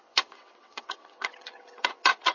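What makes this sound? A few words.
wooden boards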